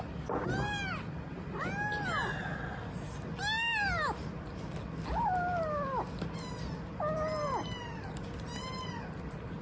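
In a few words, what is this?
kitten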